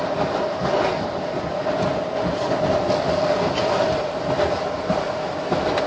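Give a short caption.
Car rolling on a wet road with something caught underneath, perhaps a tree branch, dragging along the pavement.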